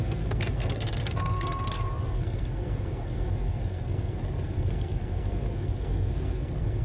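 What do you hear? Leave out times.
Steady engine and tyre noise inside a car driving on a rain-soaked road, with rain on the windscreen.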